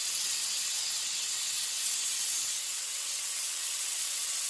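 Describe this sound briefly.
Angle grinder with a thin cut-off disc running steadily while cutting a slot into a sheet-steel channel: a high, steady motor whine over a hissing cutting noise.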